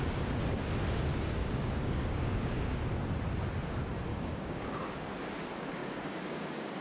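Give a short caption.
Sea waves breaking and washing over shoreline boulders, with wind buffeting the microphone.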